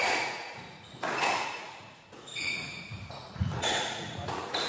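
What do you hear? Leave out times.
Squash rally.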